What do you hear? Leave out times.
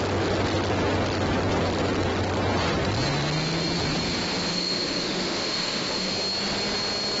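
A 40-size model airplane's glow engine running in flight, heard up close with heavy wind noise.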